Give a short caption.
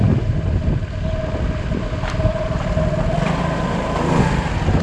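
Motor scooter engine running at low speed while being ridden, a steady rumble with a thin whine that wavers slightly in pitch.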